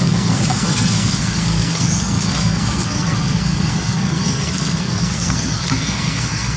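Outdoor background noise: a steady low rumble, with faint scattered clicks and a few short high chirps.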